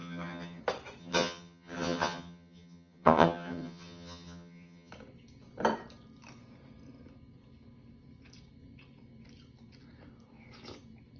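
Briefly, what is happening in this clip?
Metal chopsticks and a spoon clinking and scraping against a stainless pot and bowl while eating stew, with a ladle dipped into the pot. Scattered light clinks.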